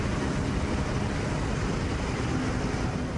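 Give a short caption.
Ducati Scrambler Sixty2's 399 cc L-twin engine running at a steady cruise through a road tunnel, heard from the rider's position under a steady rush of wind and road noise. The engine is new and still being run in.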